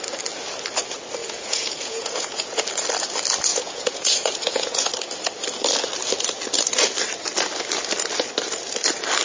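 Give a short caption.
Plastic shrink-wrap being torn and peeled off a factory-sealed VHS tape, crinkling with irregular sharp crackles and snaps.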